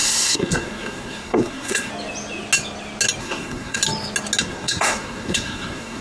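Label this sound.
spoon and jar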